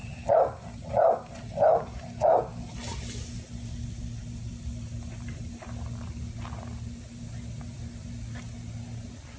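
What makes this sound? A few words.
dog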